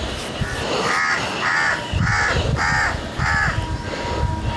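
A crow caws five times in an even series, about one call every 0.6 seconds, over low rubbing and knocking from a stone grinding slab as ground paste is scraped off it by hand.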